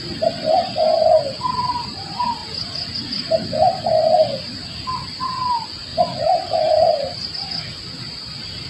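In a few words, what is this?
dove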